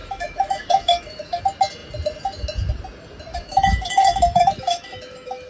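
Cowbells on grazing cattle clanking irregularly, many bells of several pitches ringing at once, with low rumbles underneath.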